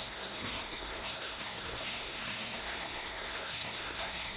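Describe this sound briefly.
Cicadas droning steadily in the trees, an unbroken high-pitched chorus.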